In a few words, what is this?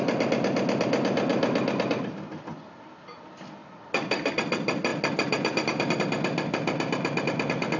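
demolition machinery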